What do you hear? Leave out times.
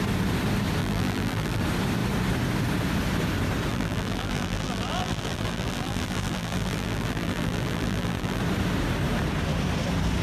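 Steady low rumble and wash of outdoor noise: wind on the microphone over idling emergency vehicles and traffic on a wet street, with no sudden events.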